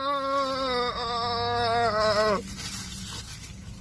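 A man yawning aloud: one long, drawn-out voiced yawn that breaks in pitch a couple of times and stops about two and a half seconds in.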